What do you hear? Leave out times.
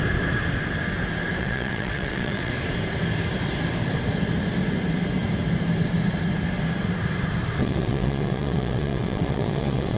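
F-16 jet engine running at idle on the flightline: a steady rumble with a high steady whine over it.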